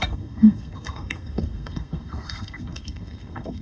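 Pomeranian biting and chewing a piece of beef, with a run of small quick clicks of its teeth and mouth.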